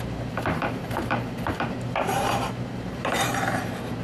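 Chef's knife chopping fresh mint on a wooden cutting board: a run of uneven, sharp knocks, with two longer rasping strokes about two and three seconds in.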